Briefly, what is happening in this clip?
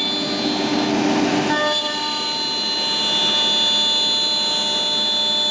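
CNC router spindle running at high speed with a steady high-pitched whine as the bit cuts a hand rail out of a wooden sheet.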